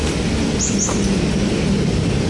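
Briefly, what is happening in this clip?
Outdoor ambience: a steady low hum of background noise.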